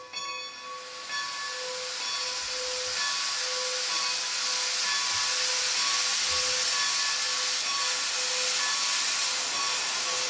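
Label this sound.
steam locomotive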